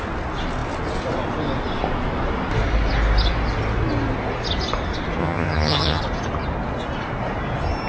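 Birds chirping in short scattered calls over steady outdoor street noise, with one brief thump about two-thirds of the way through.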